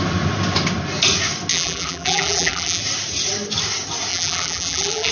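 A wooden spatula stirring chana dal as it dry-roasts in a non-stick pan: the dry lentils rattle and scrape against the pan, with a few sharp clicks, over a low steady hum.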